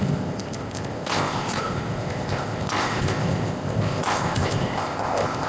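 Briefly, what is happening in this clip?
Badminton rackets striking a shuttlecock in a doubles rally.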